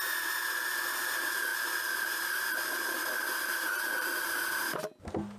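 Craftsman cordless drill turning a 1¾-inch hole saw in reverse through the thick plastic top of a poly barrel: a steady high motor whine that cuts off suddenly about four and a half seconds in.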